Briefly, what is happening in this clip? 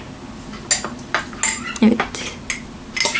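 Light, irregular clinks and taps of a metal fork and a glass jar against a ceramic plate, as sun-dried tomatoes in oil are tipped out of the jar and spread with the fork.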